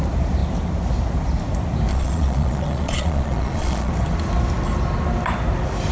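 A metal hand trowel clinks once against a terracotta pot with a brief ring, about five and a half seconds in, over a steady low rumble.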